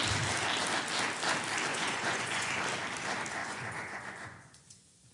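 Audience applauding, a dense patter of claps that dies away about four and a half seconds in.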